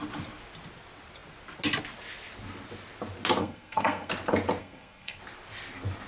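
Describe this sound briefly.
Scattered clicks and small metallic clinks of hand tools and capacitor leads being worked inside a tube radio's open metal chassis.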